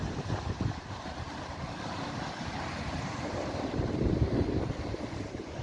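Sea surf washing and breaking over rocks, with wind buffeting the microphone; the rush grows louder about four seconds in.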